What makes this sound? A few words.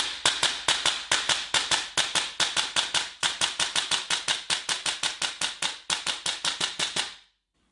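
airsoft rifle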